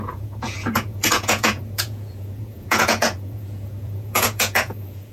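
Metal MFT-style table clamps being dropped into the dog holes of a perforated workbench top and locked down on a wooden router template: three quick clusters of sharp clicks about a second and a half apart.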